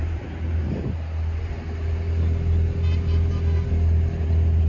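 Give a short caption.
A car engine idling with a steady low rumble that pulses unevenly.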